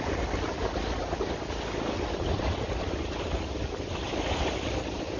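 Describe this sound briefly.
Steady outdoor ambience at night: a low rumble and a soft even hiss, with no distinct event.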